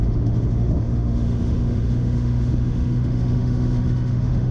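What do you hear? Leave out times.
Motorcycle engine pulling through the gears.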